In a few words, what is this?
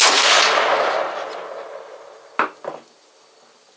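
gunshot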